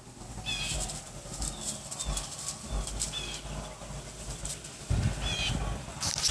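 Small birds chirping: short high calls repeating roughly once a second, over a low rumble on the microphone. A sharp click near the end is the loudest sound.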